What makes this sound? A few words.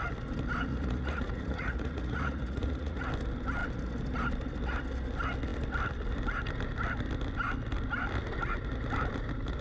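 dog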